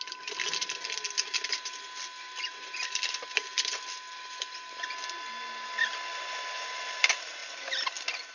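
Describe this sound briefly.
Crinkling and tearing of instant cup noodle packaging.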